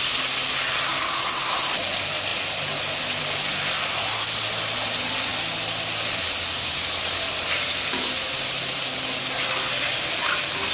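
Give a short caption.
Whole sarputi (olive barb) fish frying in spiced oil in a karahi, a steady sizzle throughout.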